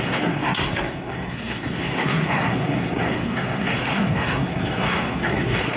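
Sharp metallic clinks and clatter over a steady low hum, with the loudest clinks about half a second in.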